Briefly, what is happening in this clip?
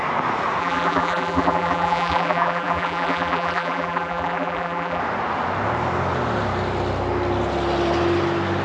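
Vehicles driving by.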